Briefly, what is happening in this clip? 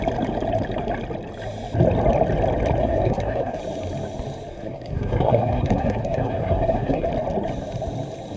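Scuba diver breathing through a regulator underwater.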